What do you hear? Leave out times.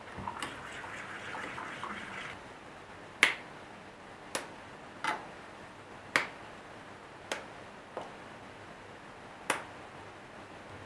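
A wire whisk stirs thick chocolate pastry cream in a stainless steel saucepan, in runs of dense clicking and scraping against the metal pan.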